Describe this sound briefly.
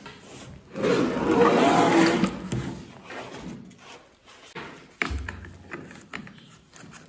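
Homemade electric sander, a motor-driven drill chuck carrying a hook-and-loop sanding disc, running steadily with a steady whine while CNC-cut board edges are pressed against it to sand off the holding tabs.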